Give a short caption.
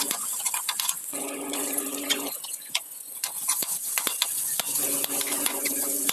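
Metal spatula scraping and tapping against a wok while stir-frying garlic, onion and ginger in oil: a dense run of quick scrapes and clicks over a light sizzle. A steady pitched hum comes and goes in short stretches.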